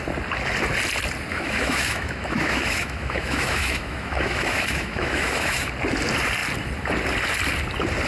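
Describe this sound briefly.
A rain-swollen creek in flood.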